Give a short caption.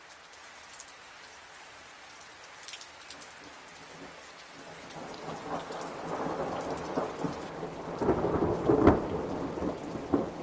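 Steady summer rain falling, with two long rolls of thunder.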